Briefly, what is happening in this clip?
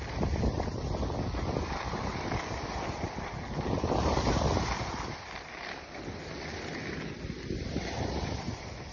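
Wind buffeting a phone's microphone while skiing downhill, with the skis hissing over packed snow.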